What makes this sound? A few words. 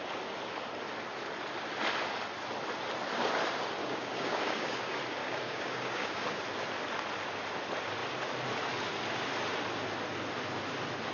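wind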